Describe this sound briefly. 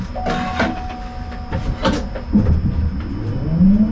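Siemens Combino tram standing.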